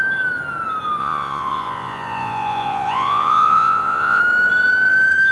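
Ambulance siren sounding a slow wail while the ambulance is on an emergency run: one long tone that rises, slides down for about three seconds, then sweeps back up about three seconds in.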